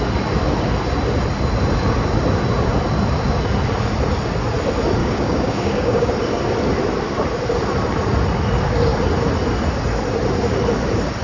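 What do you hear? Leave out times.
Outdoor city ambience: a steady low rumble of urban traffic and machinery.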